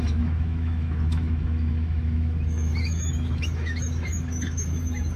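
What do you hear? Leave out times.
JCB tracked hydraulic excavator's diesel engine running steadily as the machine works.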